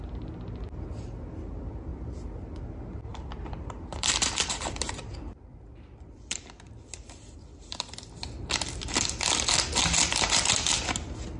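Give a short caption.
Close-up handling sounds of a DIY candy kit.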